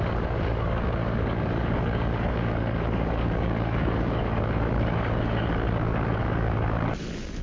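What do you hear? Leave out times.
Mi-8 helicopter's rotor and turbines running steadily in low, fast flight, loud, with a steady low hum under the rushing noise.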